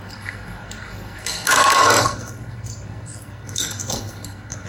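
Soft clicking and sucking of a puppy and a baby monkey drinking from milk bottles, broken by one louder noisy sound of under a second about two seconds in and a few sharper clicks near the end.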